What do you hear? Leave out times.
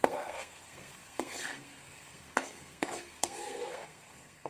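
Metal spatula stirring and scraping through sautéing garlic, onions and tomatoes in a wok.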